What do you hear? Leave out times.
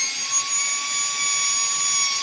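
Handheld trim router running at high speed as its bit cuts recesses into a wooden board. It makes a continuous high whine whose pitch sags and recovers as the bit bites into the wood.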